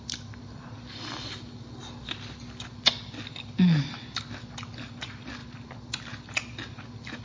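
Crunchy bites and chewing of a raw mini sweet pepper, with scattered crisp clicks, the sharpest about two and a half seconds in. A short falling "mm" hum of the voice comes about three and a half seconds in.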